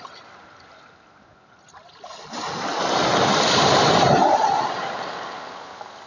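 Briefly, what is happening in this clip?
Small sea waves breaking on a pebble beach and washing over the stones.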